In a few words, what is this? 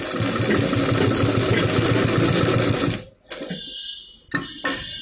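sewing machine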